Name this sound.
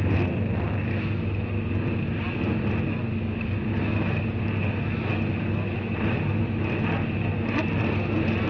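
motorcycle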